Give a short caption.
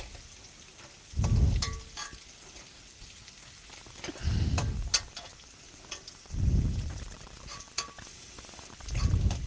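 Sliced onions and chillies frying in oil in an aluminium pot, sizzling.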